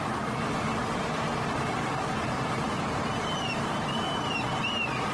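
Several short, faint calls of common gulls, a cluster of arched, falling mewing notes about three to four and a half seconds in, over a steady low background rumble.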